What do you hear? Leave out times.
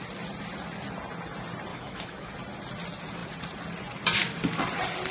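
Thick turkey and tomato sauce simmering in a stainless steel pan on a gas burner, a faint steady bubbling hiss.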